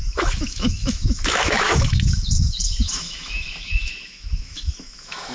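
A hooked bluegill splashing at the surface as it is swung out of the water on a long fishing pole, loudest about one and a half seconds in, with knocks and thumps around it. Birds chirp throughout.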